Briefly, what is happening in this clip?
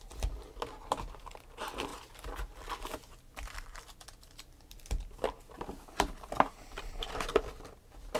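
Foil packs of 2016 Panini Donruss Optic football cards crinkling as they are handled and pulled out of an opened cardboard hobby box, with scattered light knocks and rustles of the box.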